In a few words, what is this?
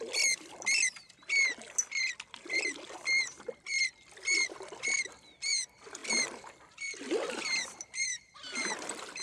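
rowboat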